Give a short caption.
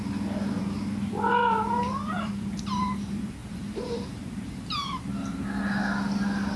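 A kitten mewing.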